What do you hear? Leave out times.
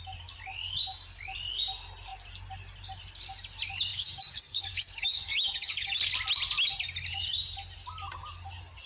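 Birds calling in a dense chorus.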